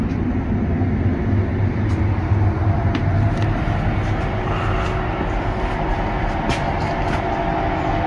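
Steady low hum and rumble inside a standing Škoda RegioPanter electric multiple unit, its onboard equipment running, with a few light clicks and knocks. A steady higher whine joins about four and a half seconds in.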